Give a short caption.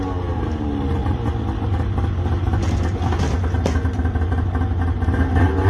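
Snowmobile engine running and revved in several rising and falling blips as the sled is driven off a trailer deck down a steep ramp.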